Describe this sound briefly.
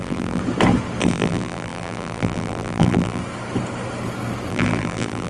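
Automated mechatronics training station returning to its home position on reset: a handful of separate sharp clicks and knocks from its pneumatic actuators moving, over a low steady hum.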